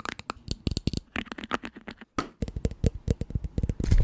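Rapid fingernail tapping and clicking on the hard plastic cap of a Gillette shaving gel can, close to the microphone, with a short break a little over two seconds in.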